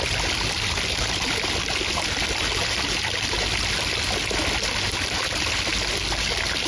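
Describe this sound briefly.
Steady rush of flowing, pouring water.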